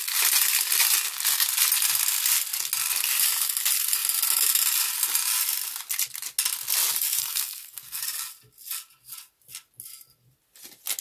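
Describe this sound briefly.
Plastic bag crinkling as hands squeeze beads out of it into a glass dish.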